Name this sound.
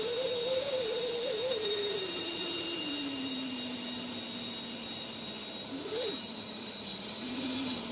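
bandsaw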